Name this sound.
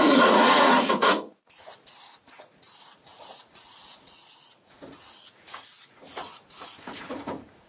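drill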